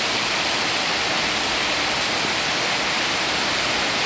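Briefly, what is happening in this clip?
Heavy rain pouring steadily on corrugated tin roofs and foliage: a dense, even hiss that does not let up.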